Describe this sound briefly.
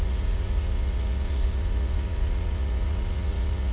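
Steady electrical mains hum and buzz.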